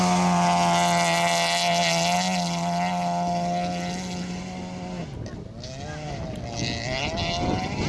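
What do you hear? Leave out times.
Rally car engine accelerating hard on a gravel stage, rising in pitch with two gear changes, growing louder as the car approaches and loudest as it passes.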